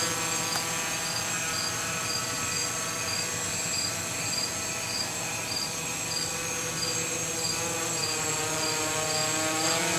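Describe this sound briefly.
Gaui 330X electric quadcopter hovering.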